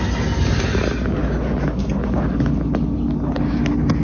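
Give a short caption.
Red squirrel gnawing a peanut in its shell: faint crunching.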